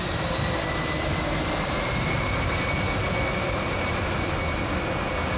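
Twin-engine jet airliner's turbofan engines at high power as it rolls away down the runway, heard from behind. The roar is steady, with a thin whine that rises slightly in pitch. Wind buffets the microphone briefly near the end.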